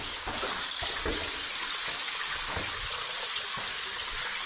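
Steady hiss of a cave waterfall, water falling and spraying onto rock, with a few soft knocks.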